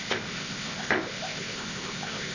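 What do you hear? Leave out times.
Water running into the sink and draining through the pipework below, a steady rush that starts abruptly.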